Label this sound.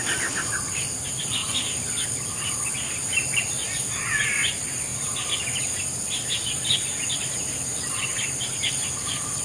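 birds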